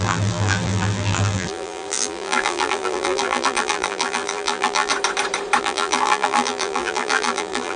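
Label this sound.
spatula in wok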